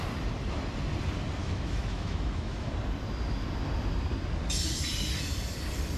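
Loaded autorack freight cars rolling slowly past, a steady low rumble of steel wheels on rail with a faint thin wheel squeal about two and a half to four and a half seconds in. A harsher high hiss joins suddenly about four and a half seconds in.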